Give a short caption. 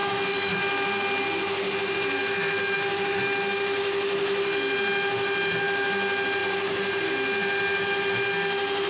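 CNC router's spindle cutting wood with a small bit on a 3D relief contour pass: a steady high whine, with lower tones gliding up and down again and again as the machine's axes move.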